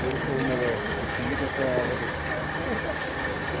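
People talking over the steady high whine of a radio-controlled O&K model excavator working its arm.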